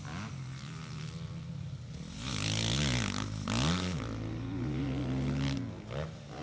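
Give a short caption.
Motocross dirt bike engines being ridden hard on a dirt track, revving up and down with throttle and gear changes.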